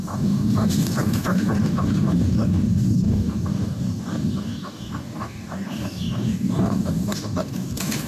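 A dog panting as it runs past close by, with short crunching steps on gravel.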